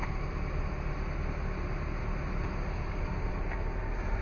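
Steady low background rumble with a hiss above it, unchanging throughout.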